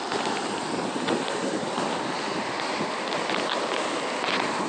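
Storm wind and rain: a steady rushing hiss with many scattered sharp ticks through it.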